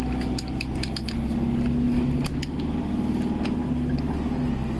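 Engine and road noise of a moving van heard from inside the cabin: a steady low rumble with an engine hum that rises a little in the middle, and faint scattered ticks and rattles.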